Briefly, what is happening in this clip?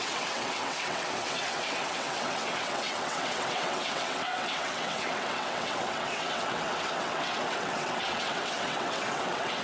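Mobile stone crushing plant running: a steady, dense rattle and rumble of crushers, vibrating feeder and conveyors breaking and carrying rock.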